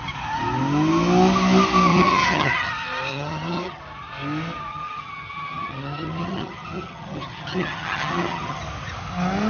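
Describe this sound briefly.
A car spinning donuts.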